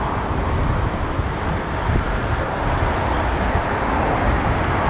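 Steady rush of wind on the microphone and road noise while riding an e-bike along a street with car traffic.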